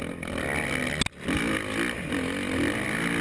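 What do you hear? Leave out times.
Motocross bike engine heard from the rider's own helmet, revving hard and dropping off again and again as it accelerates out of turns and shifts.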